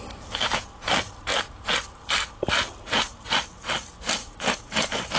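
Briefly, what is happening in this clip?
Hand-twisted pepper grinder grinding peppercorns.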